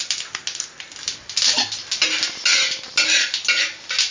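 Mustard seeds and a broken dried red chilli sputtering in a little hot oil on a tawa, crackling with many quick pops. From about halfway a metal spatula scrapes and stirs across the pan.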